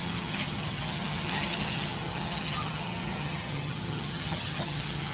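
Outdoor ambience: a steady low hum, like distant traffic or an engine running. A faint wavering tone comes and goes above it, with a couple of light clicks.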